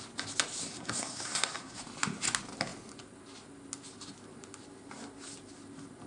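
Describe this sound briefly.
A sheet of 80 g/m² office paper being folded by hand: irregular rustles, soft scrapes and small crackles as fingers press the folds and run along the creases to sharpen them.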